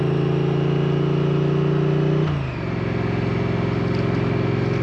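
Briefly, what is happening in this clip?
2022 Triumph Street Twin's 900 cc parallel-twin engine under way.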